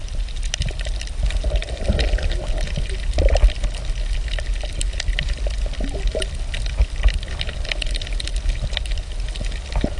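Water heard through a submerged camera: a steady low, muffled rumble of moving water with many small scattered clicks and crackles.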